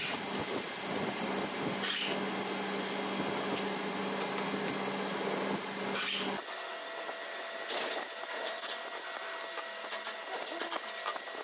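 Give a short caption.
Workshop power-tool noise: a motor-driven tool running steadily, with sharp metal clicks and taps.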